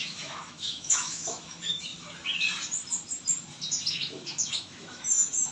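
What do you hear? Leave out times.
Chestnut-capped thrush (anis kembang) singing loudly and busily: a rapid, varied run of short, high, clear notes and chirps with only brief pauses.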